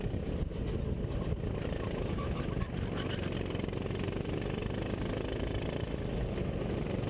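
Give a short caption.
A racing go-kart's engine running at speed, heard on board the kart, its pitch slowly rising and falling as it accelerates and backs off through the corners, over a constant rush of noise.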